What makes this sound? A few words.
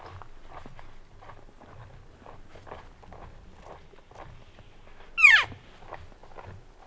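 footsteps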